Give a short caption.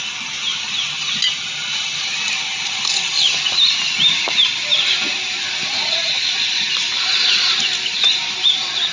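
Many short, high chirps from birds, repeated throughout, with a few sharp clinks of a ladle against a stainless steel bowl.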